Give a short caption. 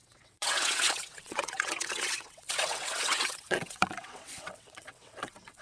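Water sloshing and splashing in a basin as fish are washed in it, stirred and pushed down under a strainer basket, in several loud bursts with quieter gaps between.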